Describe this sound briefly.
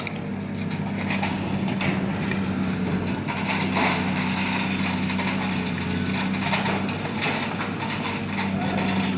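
Long-reach demolition excavator's diesel engine running steadily under load while its hydraulic crusher jaw bites into the concrete roof edge of an apartment block, with irregular cracks and crunches of breaking concrete.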